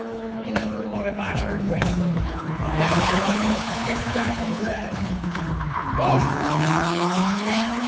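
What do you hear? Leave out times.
Car engine revving hard while drifting.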